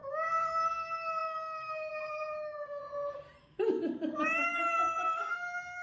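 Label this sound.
cat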